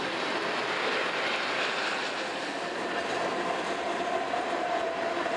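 Loaded coal hopper cars of a long freight train rolling past: a steady rumble and rattle of wheels on the rails. About halfway through, a steady high squeal of wheel flanges joins in.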